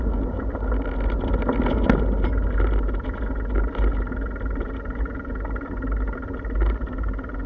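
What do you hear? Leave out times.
Bicycle rolling over brick paving, heard from a camera mounted on the bike.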